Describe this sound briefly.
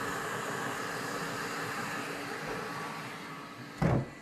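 Flashforge Adventurer 5M Pro 3D printer running mid-print with a steady mechanical hum.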